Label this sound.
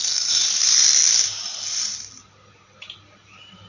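pouring sugar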